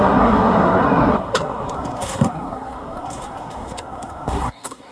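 A pot of vegetables boiling hard over a wood fire, then an aluminium lid set on it with two light metal clinks about a second apart. Once the lid is on, the bubbling is much quieter.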